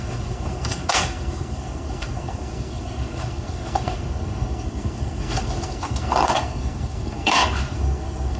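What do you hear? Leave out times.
Hands handling and opening a food package.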